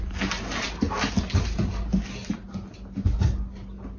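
Great Pyrenees dog sounds with a run of short clicks and scuffs as she moves about on a tile floor.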